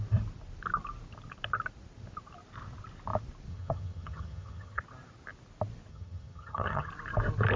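River water sloshing and splashing close to the microphone as a swimmer moves through it, with scattered small splashes and then a louder run of splashing about six seconds in, lasting a couple of seconds.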